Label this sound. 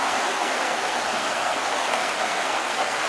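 stream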